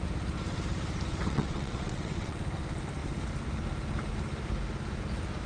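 A motor vehicle's engine idling steadily, with an even hiss of street noise behind it.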